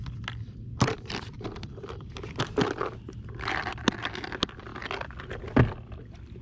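Handling noise: crinkling and rustling with irregular clicks and knocks, the loudest knock about five and a half seconds in, over a faint steady low hum.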